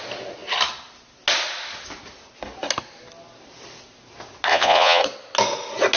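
Fingerboard tricks on a desk: a few sharp clacks as the small deck pops and lands, and a brief scraping rush about five seconds in.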